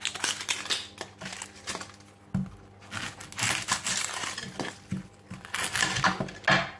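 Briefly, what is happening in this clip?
Dry, papery onion skin crackling and tearing in irregular bursts as an onion is peeled by hand with a knife, with a few sharp knocks.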